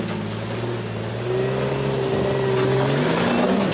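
Jeep Cherokee XJ's engine revving under load as it tries to crawl up a rock ledge, the pitch rising about three seconds in, then cutting off abruptly with a click near the end. The climb is failing because the front locker is not engaged.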